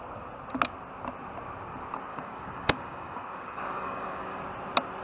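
Steady road traffic noise, with three sharp clicks about two seconds apart.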